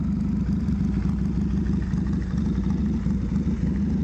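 Triumph 650cc parallel-twin motorcycle engine running steadily at low revs after a kickstart.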